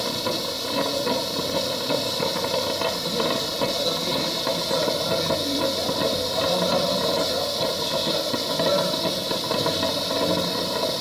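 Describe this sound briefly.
Facial steamer running with a steady hiss.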